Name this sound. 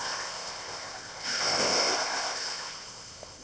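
waves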